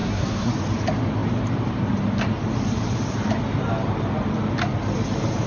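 Automatic multi-needle meat brine injector machine running: a steady machine hum with a hiss of brine spray that comes and goes, and a sharp click about every 1.3 seconds.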